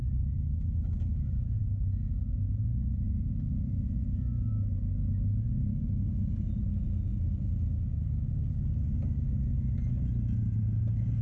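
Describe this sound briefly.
Jeep Wrangler JKU's engine working at low speed over rock.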